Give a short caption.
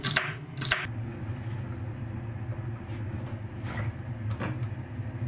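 Kitchen knife cutting vegetables on a bamboo cutting board. The blade strikes the board in sharp chops.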